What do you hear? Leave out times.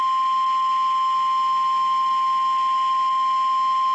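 NOAA Weather Radio's warning alarm tone.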